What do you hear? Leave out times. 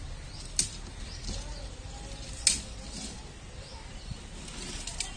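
Dry brushwood twigs rustling and snapping as they are pulled from a pile and broken off by hand for firewood. There are three sharp cracks.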